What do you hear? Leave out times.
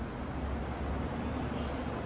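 City road traffic passing close by.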